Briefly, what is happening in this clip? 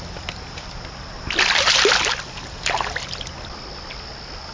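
A hooked trout splashing and thrashing at the surface as it is brought into a landing net.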